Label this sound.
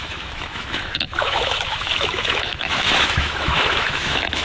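flowing water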